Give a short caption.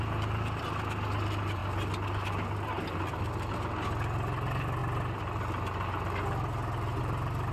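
Tractor diesel engine running under way, heard from the driver's seat: a steady low engine hum whose pitch steps up and back down slightly several times as the revs change.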